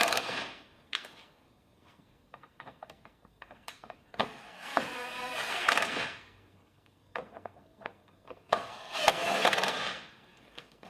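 Cordless drill driving screws into a plastic cover panel in three short runs: one at the start, a longer one about four and a half seconds in, and another about nine seconds in. Small clicks and handling knocks fall between the runs.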